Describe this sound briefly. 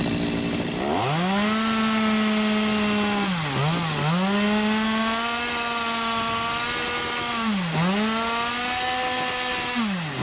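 Two-stroke petrol chainsaw cutting the tops off wooden bridge piles.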